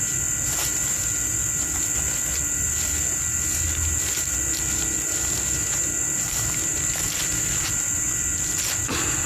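Steady high-pitched drone of insects, crickets by the sound of it, with a few faint clicks and one brief louder click near the end.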